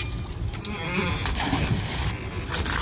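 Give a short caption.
Live fish splashing into the seawater pond as they are tossed from a long-handled landing net, several splashes over a steady low rumble.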